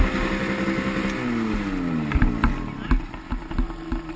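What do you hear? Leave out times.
Snowmobile engine running at steady revs.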